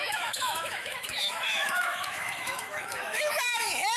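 Sounds of a basketball game in a gym: voices of players and spectators calling out over footsteps of players running on the hardwood court.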